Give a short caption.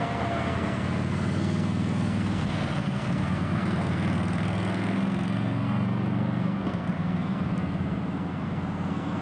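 Quint fire engine pulling away.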